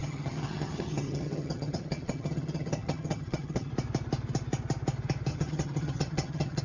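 Yamaha F1ZR two-stroke single-cylinder engine idling steadily with an even, rapid firing beat. It is being run in so that its new piston and new cylinder block can bed in; the carburettor jets are not yet tuned.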